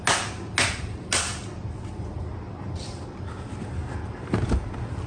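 Three sharp plastic clicks about half a second apart as the ASUS VivoBook X1500KA's lid and case are pressed along the edge, then a soft knock near the end as the laptop is set down on the bench.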